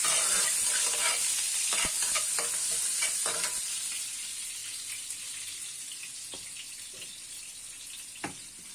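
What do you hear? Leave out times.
Chopped garlic sizzling in hot oil in a wok, stirred with a metal spatula that scrapes against the pan.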